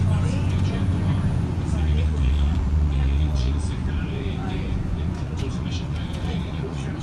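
City bus running along a street, heard from inside the cabin: a steady low engine and road rumble that eases a little about two seconds in, with passengers' voices faint underneath.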